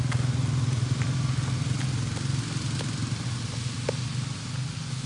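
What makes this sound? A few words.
engine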